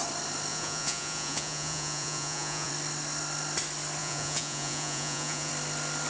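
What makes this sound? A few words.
candle machine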